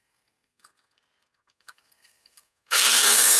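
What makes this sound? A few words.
angle grinder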